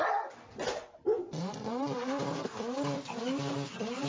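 A dog vocalising: a brief noisy clatter in the first second, then a run of pitched calls that repeatedly rise and fall.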